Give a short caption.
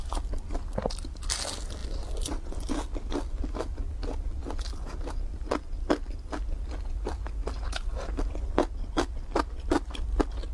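Close-miked crunching bites and chewing of a crisp pan-fried beef pie.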